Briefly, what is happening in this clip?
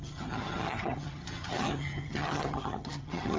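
Wooden blocks being handled and set down on a wooden workbench: light knocks and rubbing of wood on wood.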